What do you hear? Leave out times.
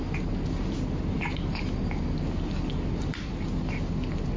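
An orange-and-white cat chewing and licking wet cat food from a plastic tray, with small wet clicks and smacks.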